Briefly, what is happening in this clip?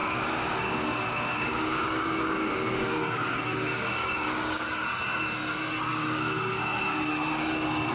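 Commercial upright vacuum running steadily as it is pushed over a dry, heavily soiled carpet. A few brief clicks sound now and then.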